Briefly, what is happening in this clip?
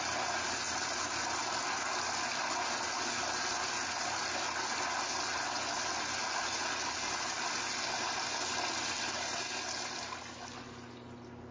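A newly installed floor-mount toilet flushing.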